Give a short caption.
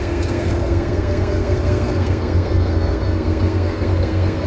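A vehicle engine running.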